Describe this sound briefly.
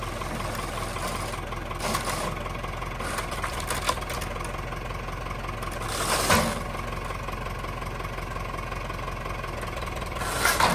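Hesston farm tractor engine running steadily while its front-end loader lifts a strapped chicken coop.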